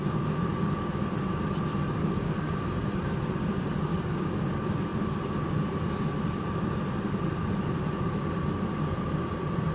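Steady low mechanical hum with a faint, even whine above it, unchanging throughout.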